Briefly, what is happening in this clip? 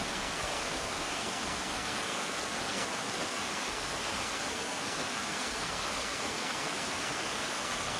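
Steady rush of flowing river water.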